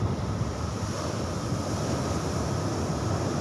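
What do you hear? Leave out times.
Sea surf breaking and washing over a rocky shore, with wind buffeting the microphone: a steady, unbroken wash of noise.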